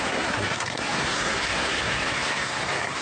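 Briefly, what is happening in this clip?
Skis sliding and scraping over groomed snow.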